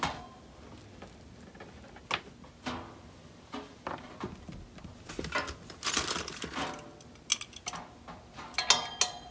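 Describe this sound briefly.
Hand tools working on a furnace blower assembly. Scattered knocks give way to runs of rapid clicking and light metal clinks that ring in the sheet-metal blower housing.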